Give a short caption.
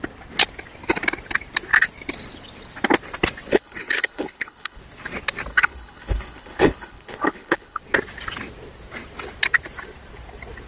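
A small brush scrubbing and scraping at caked carbon inside a clogged diesel EGR valve, with scattered clicks of the tool against the metal.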